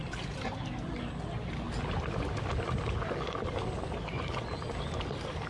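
Curry in an aluminium pot boiling and being stirred with a wooden spatula: liquid sloshing, with many small clicks and knocks over a steady noisy bed.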